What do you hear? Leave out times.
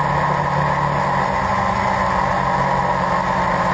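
Blade 350 QX quadcopter's electric motors and propellers running in flight, a steady drone heard from the camera mounted on the craft.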